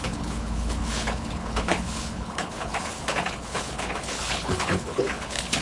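Small knocks, clicks and rustles of objects being handled and moved on a cluttered windowsill, over a low steady hum.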